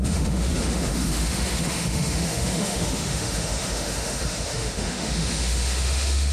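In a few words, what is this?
engine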